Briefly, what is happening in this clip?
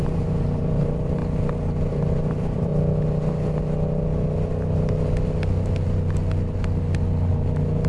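Yamaha R7 motorcycle with a TOCE full-system exhaust running at a fairly steady engine speed.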